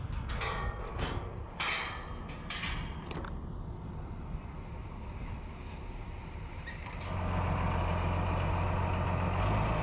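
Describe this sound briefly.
Oliver 1650 diesel tractor engine running.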